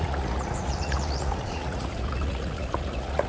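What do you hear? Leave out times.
Steady rushing noise with a low rumble, broken by scattered small clicks and a few faint, short, high chirps.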